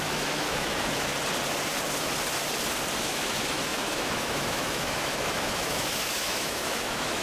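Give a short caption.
Rough surf and choppy waves breaking, with wind buffeting the microphone.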